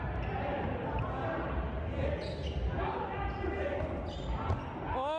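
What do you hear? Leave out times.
Rubber dodgeballs thrown and bouncing with sharp smacks on a wooden gym floor during a dodgeball game, under constant player shouting and chatter that echoes in a large hall.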